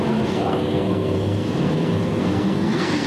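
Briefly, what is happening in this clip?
Car and motorcycle engines running, several steady engine tones at once.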